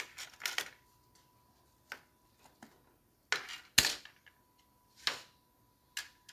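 Sharp metal clinks and knocks, about ten at irregular intervals, as wire meat hooks are pulled out of a smoked pork roast and handled against a metal sheet pan; the loudest knock comes about halfway.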